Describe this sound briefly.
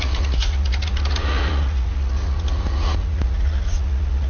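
Typing on a computer keyboard.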